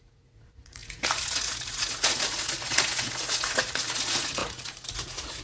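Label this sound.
plastic wrapping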